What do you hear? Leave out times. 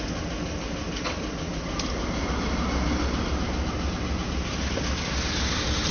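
Diesel locomotive engine running steadily while it hauls loaded flatcars slowly past, with wheels clicking over the rails.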